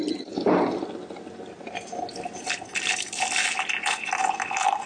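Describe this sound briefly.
Glass electric kettle at a rolling boil.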